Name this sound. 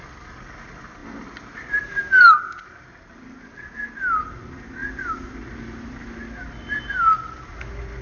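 whistling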